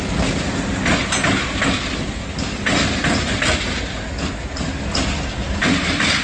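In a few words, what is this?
diesel locomotive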